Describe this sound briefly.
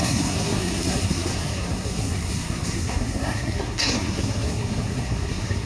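Diesel-hauled passenger train passing over a level crossing.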